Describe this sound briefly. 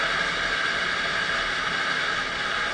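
Dirt bike engine running.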